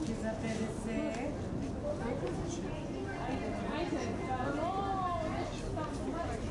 Sofia, Women´s Market - Women´s Market II
Sofia, Bulgaria, 6 October 2012, ~14:00